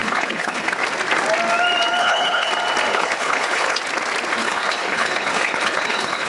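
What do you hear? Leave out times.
Arena audience applauding steadily, with a few high shouts from the crowd rising above it now and then.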